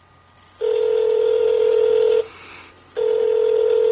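Telephone ringback tone, the ringing a caller hears on the line while a call is going through: a steady single-pitched tone that starts about a second in, breaks off briefly, and comes back.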